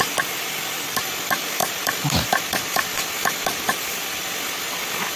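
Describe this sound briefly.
A hand hammer tapping a bearing down onto the steel shaft of a Kubota harvester track roller.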